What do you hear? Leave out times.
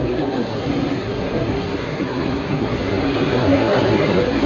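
A 4x4 pickup truck driving through thick mud, its engine working under load under a steady rushing noise of tyres, mud and wind.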